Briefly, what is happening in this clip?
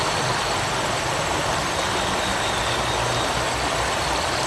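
Stream water running steadily.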